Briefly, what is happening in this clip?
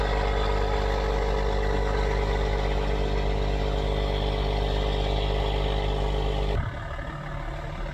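The engines of a three-engine barge running steadily while it goes astern.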